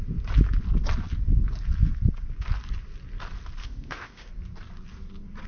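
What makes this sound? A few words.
footsteps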